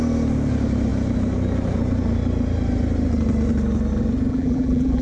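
Quad (ATV) engine running under the rider; its note falls in the first half second, then holds lower and roughly steady.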